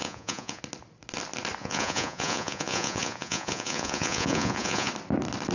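Consumer fireworks cake firing on the ground: a dense stream of rapid crackling pops, with a brief lull about a second in before it picks up again.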